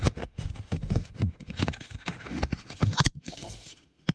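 Fingers rubbing and tapping on the camera body close to its microphone: a string of irregular scratchy clicks and knocks that thins out about three seconds in, with one last tap near the end.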